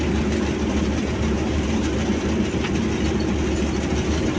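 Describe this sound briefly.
A PHA-20 diesel locomotive running steadily along the line, heard from inside its cab: a constant engine drone with the rattle of the cab and wheels on the track.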